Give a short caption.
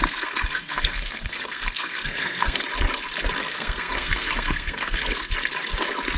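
Water trickling and running steadily, as of a small mountain stream, with many small splashy ticks and irregular low rumbles on the microphone.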